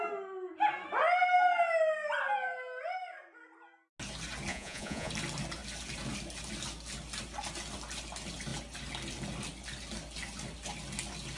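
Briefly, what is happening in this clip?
A man and a brown poodle howling together, a long run of rising and falling howls one after another.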